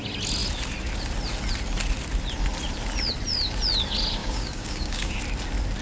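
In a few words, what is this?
bird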